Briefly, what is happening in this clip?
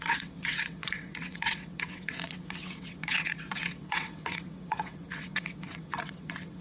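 A ceramic spoon scrapes and clinks against a china plate in quick, irregular strokes as it stirs a gritty, wet spice rub of dry seasonings and vinegar. A steady low hum runs underneath.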